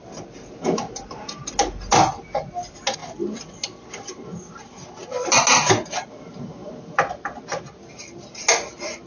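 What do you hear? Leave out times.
Screwdriver and wire working at an electrical panel's ground bar.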